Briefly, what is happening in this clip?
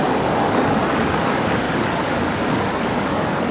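A train rolling past, heard as a steady rushing rumble of wheels on rail with no distinct beats.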